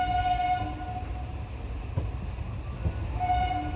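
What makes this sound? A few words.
train horn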